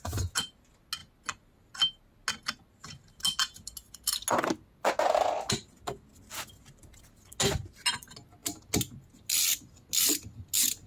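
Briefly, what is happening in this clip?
Old electric motor of a Soviet NS-SH bench drill press being handled and worked on.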